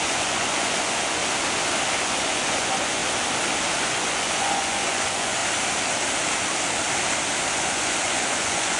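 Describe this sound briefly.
Fountain jets running steadily: many vertical water columns and arching jets splashing back into the basin, a loud, even rush of water.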